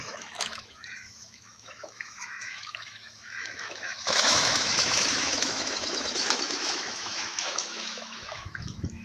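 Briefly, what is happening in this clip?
Canoe paddle strokes splashing in canal water, with mallard ducks quacking nearby.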